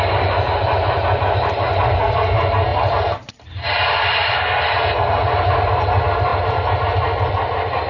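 HO scale model trains running, with the locomotive sound from a Broadway Limited Paragon3 sound system and a steady deep rumble from a Rolling Thunder unit. The sound cuts out briefly about three seconds in, then resumes.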